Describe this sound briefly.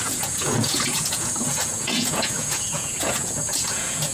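Cow drinking from a plastic bucket with its muzzle in the water: irregular slurps, sucks and small splashes.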